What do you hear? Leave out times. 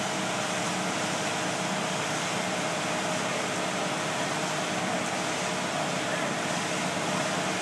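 Engines of concrete-pouring machinery running steadily.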